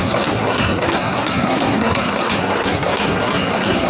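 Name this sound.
power hammer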